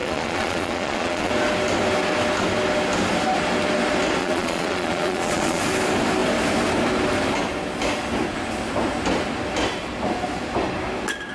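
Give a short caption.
Sleeper train arriving along a station platform, its red EF81 electric locomotive and blue sleeping cars rolling past with a loud rumble and a steady hum of wheels and running gear.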